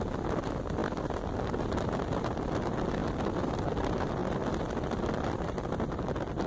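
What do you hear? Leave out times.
Steady road and wind noise of a car driving at highway speed, heard from the moving car, with wind buffeting the microphone.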